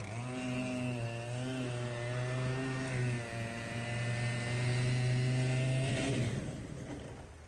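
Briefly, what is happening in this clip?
Stihl 088 chainsaw's two-stroke single-cylinder engine driving a surface-drive boat propeller at high revs.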